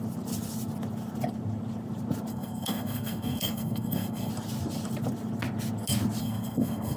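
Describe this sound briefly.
Thin wooden rolling pin rolling out dough on a countertop.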